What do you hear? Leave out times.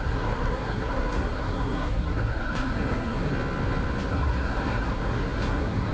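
Yamaha R15 V2's single-cylinder engine pulling through the gears.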